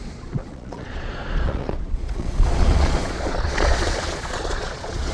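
Hooked bass splashing and thrashing at the surface beside a boat as it is reeled in, over wind and lapping water. The splashing is loudest from about two and a half seconds in.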